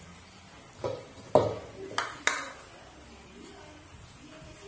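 Kitchenware being handled: four short, sharp clinks and knocks in quick succession in the first half, each with a brief ring.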